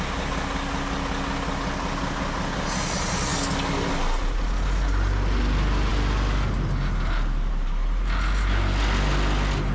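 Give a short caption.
A 2005 Mack dump truck's diesel engine idling steadily.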